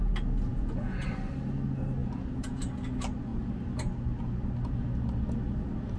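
Scattered sharp clicks and light taps of metal parts being handled while a tubular steel skid plate is fitted under a vehicle, over a steady low hum.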